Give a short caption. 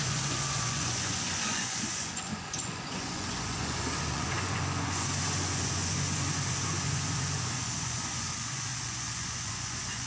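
Motor grader's diesel engine running close by as it spreads a load of rock with its blade.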